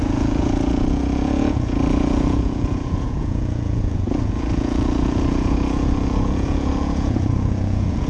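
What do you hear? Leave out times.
Suzuki DR-Z400S single-cylinder four-stroke engine running under way on a dirt track.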